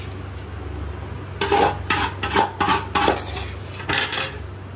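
A metal spoon clinking and scraping against metal pots while masala is spooned onto rice, about six sharp clinks in a cluster from about one and a half seconds in until past four seconds. A steady low hum runs underneath.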